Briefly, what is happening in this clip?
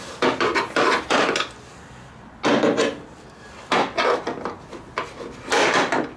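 Hand tools clinking and scraping in an irregular series of short knocks and rubs as a 16 mm socket wrench is worked onto a bolt under a snowmobile tunnel to tighten a bracket.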